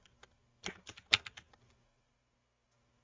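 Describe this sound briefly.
Typing on a computer keyboard: irregular key clicks.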